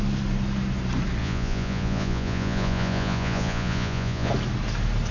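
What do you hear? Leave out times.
A 4x4's engine running at a steady pitch while water splashes and rushes around the vehicle as it drives up a flooded creek bed.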